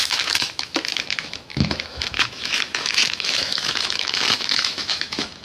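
HP colour ink cartridge's packaging crinkling and tearing as it is cut and pulled open by hand, in a dense run of irregular crackles that eases off near the end. A soft handling bump comes about one and a half seconds in.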